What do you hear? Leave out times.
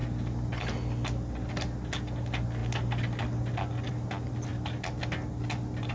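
Strings stretched across a camping chair like a home-made instrument, being plucked and snapped by hand.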